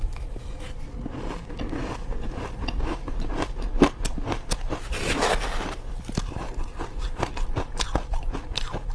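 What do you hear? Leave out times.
Crumbly purple ice being crunched and chewed close to the microphone, a dense crackle running through, with a spoon scooping it from a plastic tub.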